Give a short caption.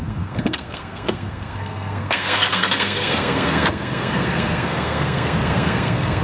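Ford LTD Crown Victoria sedan's engine running steadily as the car pulls away.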